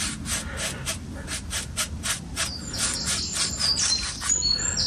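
Paintbrush laying undercoat onto the cut edge of a wooden tabletop: faint, quick brush strokes repeated several times a second.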